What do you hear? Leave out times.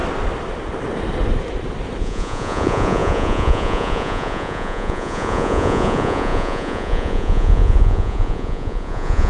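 Rough sea surf breaking and washing up on a sandy beach.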